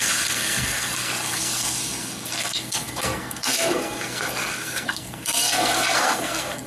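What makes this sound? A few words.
cooking pan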